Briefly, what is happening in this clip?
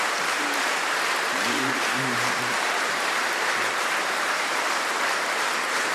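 Large audience applauding steadily, a dense even clapping that neither builds nor fades.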